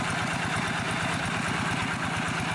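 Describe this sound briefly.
Two-wheel hand tractor's single-cylinder diesel engine running steadily with a fast, even beat as it pulls cage wheels through the mud of a flooded rice paddy.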